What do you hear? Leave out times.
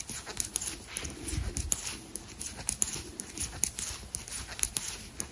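Knitting needles clicking faintly as stitches are purled, a scatter of small irregular clicks and taps.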